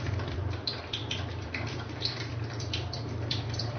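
Hot cooking oil crackling in a pan, with irregular sharp pops over a faint hiss and a steady low hum underneath.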